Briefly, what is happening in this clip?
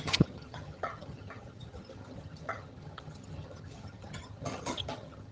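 Battered cauliflower pieces deep-frying in hot oil.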